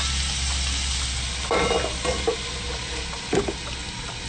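Pork and mushrooms sizzling gently in a frying pan under a low hum. A stainless steel lid knocks onto the pan with a short ring about one and a half seconds in, and there is a lighter knock about two seconds later.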